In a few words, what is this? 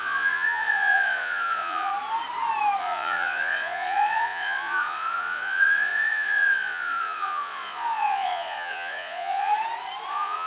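siren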